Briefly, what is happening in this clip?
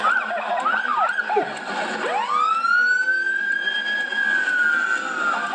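Fire engine sirens: a fast, repeating rising-and-falling yelp.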